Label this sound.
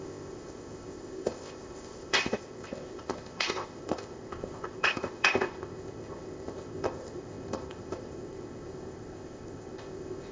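spoon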